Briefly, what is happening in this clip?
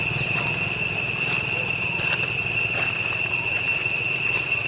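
Insects making a steady high-pitched drone.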